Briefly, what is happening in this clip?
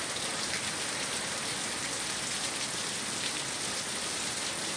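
Steady downpour of rain falling on broad garden leaves, with runoff pouring in streams from a roof edge; an even, unbroken hiss.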